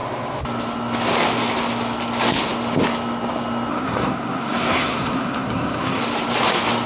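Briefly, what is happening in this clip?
Rustling and shuffling as someone moves about on plastic sheeting around a large foam slab.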